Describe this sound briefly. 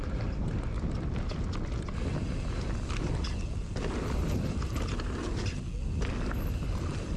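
Mountain bike ridden fast down a dirt jumps trail: wind buffeting the microphone and the tyres rumbling over dirt, with frequent short knocks and rattles from the bike.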